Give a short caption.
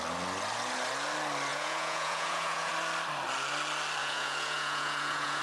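Trial jeep's engine revving hard under load as it climbs a steep dirt slope.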